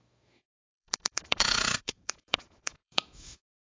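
A quick, irregular run of sharp mechanical clicks, with a short scratchy rasp in the middle and a softer hiss near the end.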